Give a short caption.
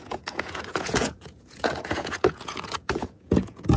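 Packaged merchandise rustling and crinkling as it is lifted out of a cardboard box.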